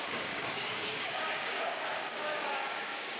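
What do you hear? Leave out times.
Dodgeballs bouncing on a wooden sports-hall floor, with short sneaker squeaks and players' voices echoing around the large hall.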